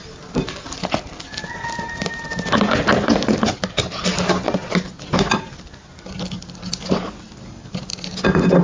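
Silicone spatula stirring thin cake batter in a glass bowl: soft wet patter and irregular clicks of the spatula against the glass, busiest about two and a half to five and a half seconds in and again just before the end.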